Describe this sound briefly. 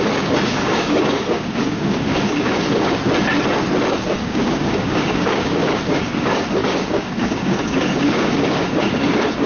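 A diesel-hauled passenger train passing close by.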